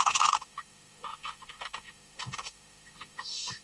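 Computer keyboard typing: a quick run of keystrokes in the first half second, then a few faint scattered clicks.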